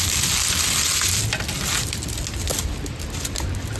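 Dry, crumbly leaves crackling and crunching as they are squeezed tightly in a fist, with many small sharp crackles that thin out toward the end.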